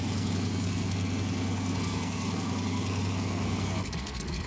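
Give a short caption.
Biplane's piston engine running as it taxis close past, getting louder as it nears.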